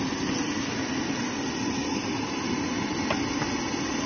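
Steady hissing roar from a street vendor's stove burner and the steaming pot used for steamed coconut rice cakes, with a single sharp click about three seconds in.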